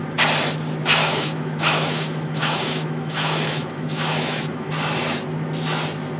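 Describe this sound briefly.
Gaahleri GHAD-39 airbrush spraying paint at a low pressure of about 15 PSI, in short hissing bursts.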